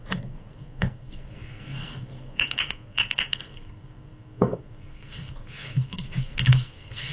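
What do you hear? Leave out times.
A few sharp clicks and light handling sounds.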